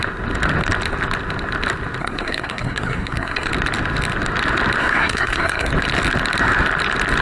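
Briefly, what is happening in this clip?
Rain ticking on a bike-mounted camera over the wind and tyre noise of a 1998 BMW R850R on a wet road, with the low steady running of its flat-twin boxer engine underneath.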